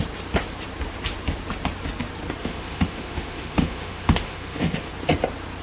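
Fingertips pressing and patting very soft, floured bagel dough against a wooden cutting board: irregular soft taps and dull thumps, a few a second.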